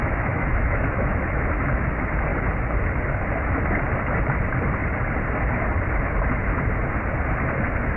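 Mountain stream rushing and splashing over rocks in a steady, unbroken flow.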